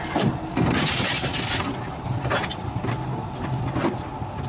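Bodywork workshop noise: several sharp metal knocks and clatter, with a harsh rushing burst lasting about a second shortly after the start, over a low steady hum.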